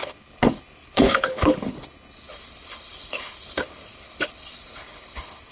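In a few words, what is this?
chopping wood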